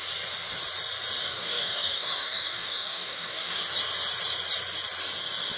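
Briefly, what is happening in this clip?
Brazing torch flame hissing steadily as it heats a brazed copper refrigerant line joint beside a heat pump's expansion valve.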